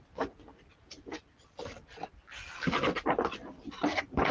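Large paper poster rustling and crinkling as it is handled and folded: a few light crackles at first, then a louder, denser run of crinkling in the second half.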